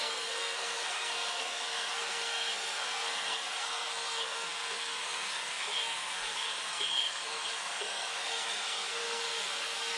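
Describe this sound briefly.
Handheld electric rotary carving tool running steadily with a burr bit grinding into a small wooden heart: a constant high motor whine under a rough rasp of the burr cutting wood.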